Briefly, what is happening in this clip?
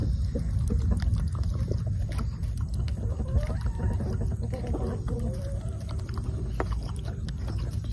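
White domestic turkeys pecking at kitchen scraps of corn cobs and eggshells: a scatter of short, sharp pecking clicks and taps.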